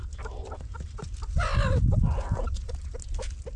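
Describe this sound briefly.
Chickens clucking.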